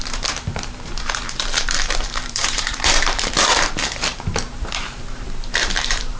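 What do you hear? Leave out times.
Foil wrappers of 2018 Prizm football card packs crinkling and being torn open by hand, in irregular bursts of rustling and crackling throughout.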